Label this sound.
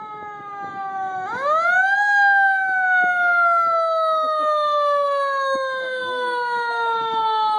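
siren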